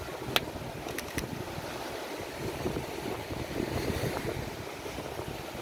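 A large bonfire of joss paper burning, a steady rushing noise broken by a few sharp pops, the loudest just under half a second in. Wind buffets the microphone and surf washes in behind.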